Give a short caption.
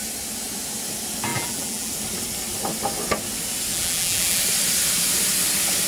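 Steam hissing steadily from Palmerston, a narrow-gauge steam locomotive built in 1864, standing in steam.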